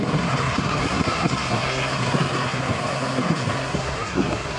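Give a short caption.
John Deere 7800 tractor's 7.6 L six-cylinder diesel engine running at a steady idle.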